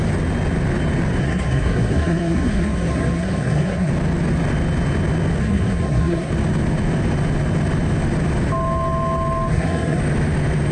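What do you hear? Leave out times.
Quest Kodiak's turbine engine and propeller droning steadily in the cockpit at reduced power on approach, slowing to 70 knots.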